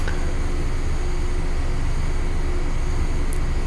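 Computer mouse clicking: two faint clicks just after the start and one more near the end, over a steady low hum of room noise.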